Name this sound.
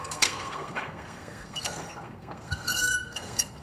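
weight stack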